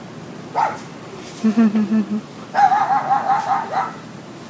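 Three-week-old French bulldog puppies yipping and whining: a few short cries, then a quick run of high, wavering yelps about two and a half seconds in, and another short burst near the end.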